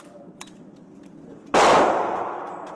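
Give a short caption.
Pistol shots at a shooting range, each with an echoing tail.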